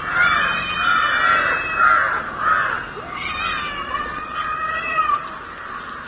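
Domestic cats yowling at each other in a fighting standoff: faint, long, wavering calls that rise and fall in pitch, coming in several bouts.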